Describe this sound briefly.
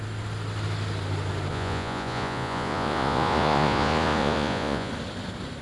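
A vehicle passing by on a road.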